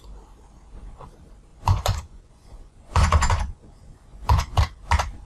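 Computer keyboard being typed on: short runs of keystrokes entering a string of digits, starting about two seconds in.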